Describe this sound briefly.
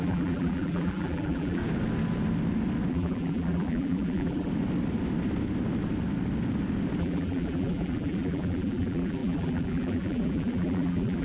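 Sport motorcycle engine accelerating hard.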